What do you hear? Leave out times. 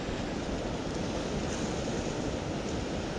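Steady wind buffeting the microphone over the continuous wash of surf on a stormy shore.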